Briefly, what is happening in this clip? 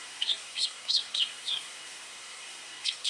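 Male green leafbird (cucak hijau) singing: a long, varied run of quick chirps, sharp rising and falling whistles and short trills, in phrases broken by brief pauses.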